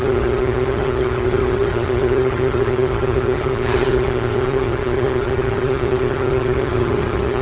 Rue Roger Lejeune, Tournai, Belgium - Gare de Froyennes
Froyennes train station, train departure during summer, almost no people. Recorded with a Zoom H5 and the XY-H5 microphone
Wallonie, België / Belgique / Belgien, 7 August 2020